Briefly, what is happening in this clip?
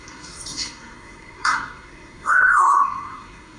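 African grey parrot whistling a string of short, clear notes.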